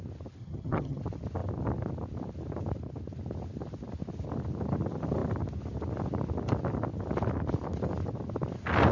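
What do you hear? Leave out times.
Wind buffeting a handheld 360 camera's microphone as a skier goes downhill, mixed with the hiss and scrape of skis on groomed snow.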